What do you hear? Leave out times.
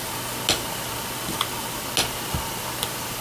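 Small wooden-handled rubber stamp tapped down onto paper, printing red holly-berry dots.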